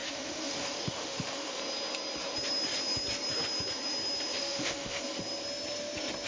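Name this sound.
vacuum cleaner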